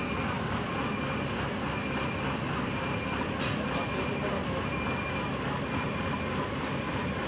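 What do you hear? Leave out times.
Heavy diesel engine of a Kobelco RK160-2 rough terrain crane running steadily with the outriggers set.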